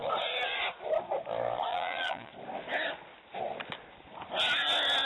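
Wild hog held by catch dogs, squealing in a series of loud, drawn-out squeals.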